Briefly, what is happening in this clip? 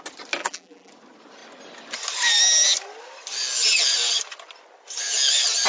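AEG cordless drill/driver with a long extension bit driving screws into a pine timber frame, running in three short bursts, the last the longest. A few light knocks of handling come before.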